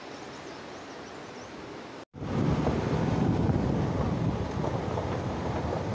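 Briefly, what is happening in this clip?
Steady outdoor hiss with faint high chirps.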